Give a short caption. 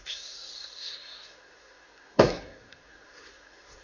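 Dough being kneaded and pressed by hand in a stainless steel mixing bowl, a series of soft thumps.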